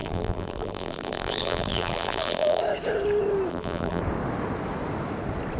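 Sea water sloshing and lapping against a camera held at the surface, a steady rough water noise with the low rumble of the housing bobbing in small waves. About one and a half seconds in, a brief voice with a falling pitch rises over the water sound.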